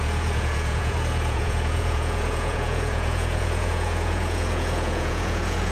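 Diesel tractor engine running steadily with a constant low hum as a John Deere tractor drives slowly past close by; the sound fades out near the end.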